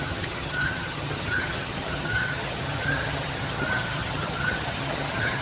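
Steady rain falling, with a bird repeating a short, high call about once every three-quarters of a second.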